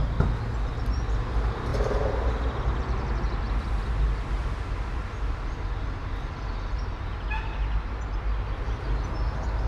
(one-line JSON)
{"title": "all the mornings of the ... - mar 7 2013 thu", "date": "2013-03-07 08:08:00", "latitude": "46.56", "longitude": "15.65", "altitude": "285", "timezone": "Europe/Ljubljana"}